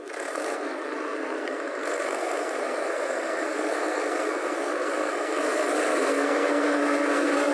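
Mahindra tractor's diesel engine running under load as it drives through deep mud on cage wheels, getting steadily louder.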